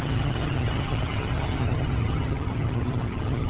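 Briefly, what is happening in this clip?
Outdoor background noise: a steady low rumble.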